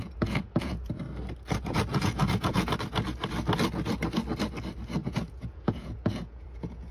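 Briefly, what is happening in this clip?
Hand-held paint scraper with a wooden handle scraping cracked, flaking old paint off wooden clapboard siding in runs of quick, hard strokes, with short pauses between runs.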